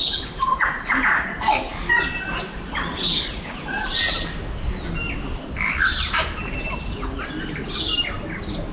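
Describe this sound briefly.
Tui singing: a run of varied short notes, chirps and sharp clicks, high and low mixed, in phrases with brief gaps between them.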